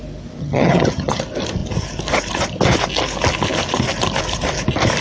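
A hand mixing a wet, sticky panettone dough of flour, sugar, eggs, milk and water, making irregular wet smacks and squelches that start about half a second in.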